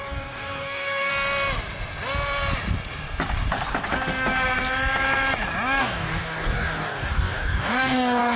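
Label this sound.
RC nitro engine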